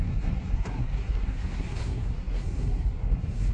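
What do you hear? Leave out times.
Steady rumble of a vehicle's engine and tyres heard from inside the cabin while it drives slowly on an unpaved dirt road, with a few light clicks or rattles.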